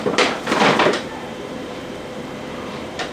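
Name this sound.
plastic straws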